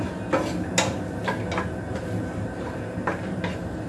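Garlic and ginger frying in a little oil in a nonstick frying pan, stirred with a wooden spatula: a scattering of sharp clicks and pops at irregular intervals over a low steady hum.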